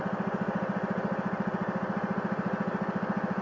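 Small boat engine running steadily at an even speed, with a rapid, regular putter.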